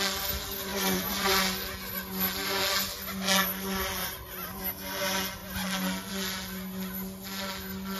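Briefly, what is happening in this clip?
Mikado Logo 200 electric RC helicopter flying aerobatics: a steady motor-and-rotor drone whose pitch wavers as it manoeuvres, with repeated swishing surges of the rotor blades.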